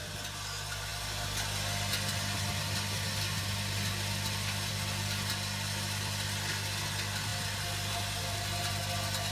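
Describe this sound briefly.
Vibratory bowl feeder buzzing steadily, with short aluminium tubes rattling and clinking as they are shaken round the bowl and along its feed track.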